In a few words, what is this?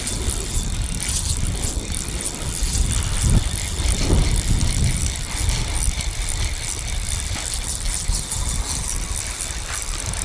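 fishing reel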